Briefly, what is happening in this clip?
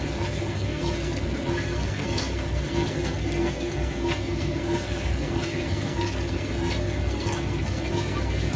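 1976 Hoover 620 top-loading washer agitating a load in water: a steady motor and transmission hum under the slosh and swish of water and clothes in the tub.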